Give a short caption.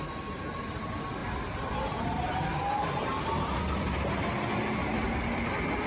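Cologne high-floor light rail train pulling out of an underground station.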